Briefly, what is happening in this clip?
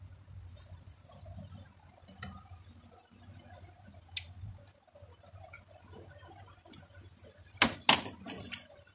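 Screwdriver turning screws in the rear housing of a car alternator, by the carbon-brush holder: faint, scattered metal clicks and scrapes.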